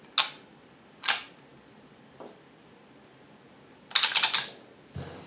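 Shift arm of a Harley-Davidson tank-shift 4-speed transmission lid worked by hand, the shift drum clicking as the detent spring snaps it into each gear position. Two sharp clicks about a second apart, then a quick rattle of several clicks about four seconds in, and a dull knock near the end.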